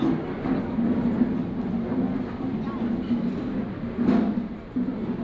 Dalongdong Baoan Temple, Taipei City - temple fair
Walking in the temple, Traffic sound, sound of birds
Taipei City, Taiwan, 10 April, ~16:00